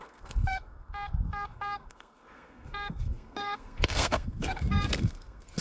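Quest Pro metal detector giving about nine short beeps as the coil sweeps over a buried target, several beeps carrying a lower tone as well, which the detectorist reads as metal mixed with iron. Rustling in dry undergrowth fills the middle, between the beeps.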